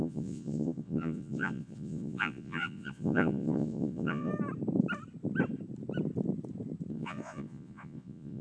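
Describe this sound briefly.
Beagle baying while running a rabbit's scent trail: an irregular string of short barks and bays.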